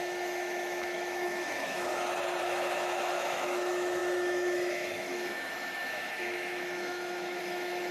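An electric hot-air blower runs steadily, its fan motor making a constant rushing hum with a steady tone that wavers and drops out briefly twice.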